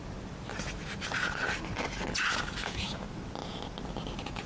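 Pages of a paper lyrics booklet being handled and turned: a few soft rustling swishes, the loudest about two and a half seconds in.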